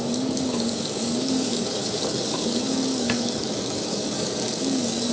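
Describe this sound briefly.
Thick onion slices sizzling steadily in a hot frying pan in the fat left from frying beef patties, as they are laid in one by one.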